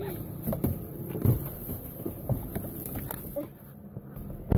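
Knocks and handling noise as someone climbs into a car, then a car door shutting with a heavy thump near the end.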